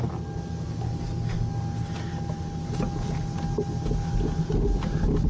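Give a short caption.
Hands working test leads and wiring in a car's engine bay: scattered clicks and knocks.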